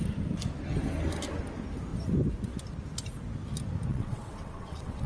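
Wind buffeting the microphone of a camera mounted on a moving bicycle, an uneven low rumble, with scattered light rattling clicks from the bike and road traffic alongside.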